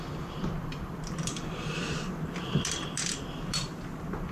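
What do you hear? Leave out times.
Light metallic clicks and clinks of hands and small tools working a stuck screw and bolt in a folding-bike frame hinge.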